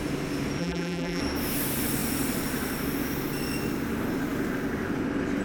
Yerevan, Arménie - Erevan train station
A train is arriving into the Erevan station, and after, I made a short walk with passengers. It's a forbidden short sound. In fact, the police caught me and asked me to stop. Train is nearly the only thing a little special in Armenia. It comes from the Soviet era.
Yerevan, Armenia, 1 September 2018